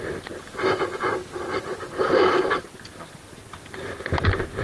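Bicycle ride on a paved path: soft rolling and rustling noise, then a quick run of sharp rattling clicks and knocks a little past halfway.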